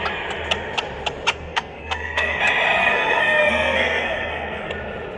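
Gamecock crowing: one long call starting about two seconds in, after a run of sharp clicks.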